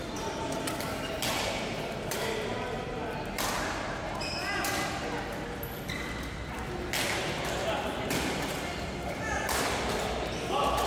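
Badminton rackets striking a shuttlecock in sharp cracks at irregular intervals, about one a second, ringing in a large hall. Short high shoe squeaks on the court and voices in the background come in between.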